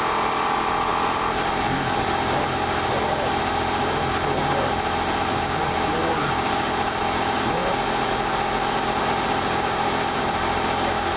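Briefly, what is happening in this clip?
A loud, dense mash of many overlapping audio clips playing at once: a wall of steady tones and a low drone, with faint wavering sounds mixed in.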